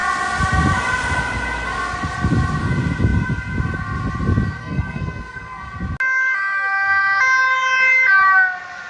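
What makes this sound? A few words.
ambulance siren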